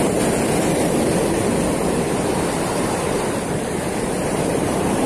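Sea surf washing and foaming over shoreline rocks: a steady rush of water that eases a little around the middle and swells again near the end.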